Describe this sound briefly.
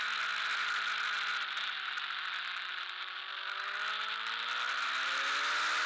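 Sport motorcycle engine heard onboard under heavy wind rush while cornering on track.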